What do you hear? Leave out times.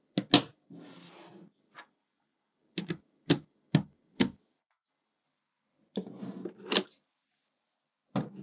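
Small magnetic balls clicking sharply as they snap onto one another, in quick runs of clicks with silent pauses between.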